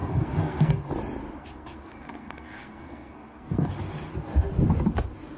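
Dried laundry being pulled by hand out of a small front-loading washer-dryer drum: cloth rustling, with a sharp knock about half a second in and a cluster of bumps against the drum and door near the end.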